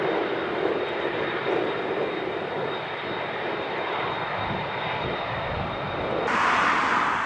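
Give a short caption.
Jet roar from an Airbus A330-800neo's Rolls-Royce Trent 7000 turbofans at takeoff power as the airliner rolls down the runway and lifts off.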